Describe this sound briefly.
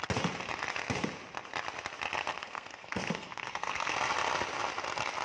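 Firework display: rapid, irregular strings of firecracker bangs, loud throughout.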